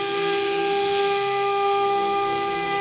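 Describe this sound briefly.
Spindle of a 777russia pro-series CNC router milling a clear acrylic sheet.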